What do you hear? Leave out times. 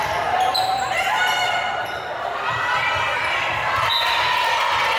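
Indoor volleyball match: the ball being struck and bouncing, voices shouting and cheering, and several short, high referee whistle blasts, all echoing in a large gym.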